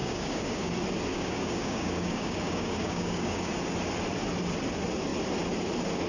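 Package-type air conditioning unit running, a steady whoosh of fan and airflow with a low hum underneath.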